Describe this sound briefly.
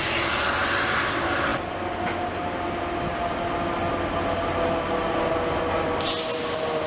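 Israel Railways passenger trains with double-deck coaches rolling through a station, with steady wheel-on-rail noise.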